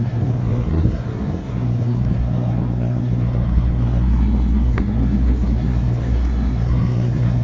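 A vehicle engine idling, a steady low hum, cutting off suddenly near the end.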